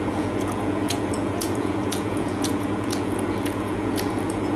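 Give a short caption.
Eating a bowl of noodle soup: scattered light clicks of a utensil against the bowl, with chewing, over a steady low hum.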